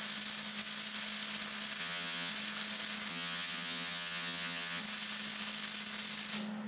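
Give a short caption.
Electric arc welding on a steel frame.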